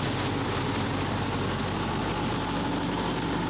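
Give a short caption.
Diesel engine of a Caterpillar 416F backhoe loader running steadily as the machine drives past close by, with surf breaking on the shore.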